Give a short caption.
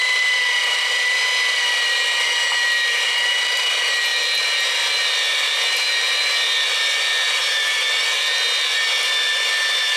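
Power pipe threader driving a threading die onto a pipe end: a steady motor whine with the grinding of the die cutting threads.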